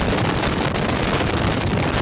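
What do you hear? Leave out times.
Speedboat under way.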